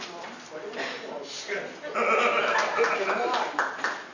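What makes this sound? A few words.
speech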